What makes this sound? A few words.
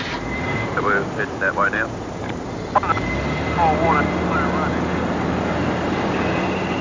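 car engine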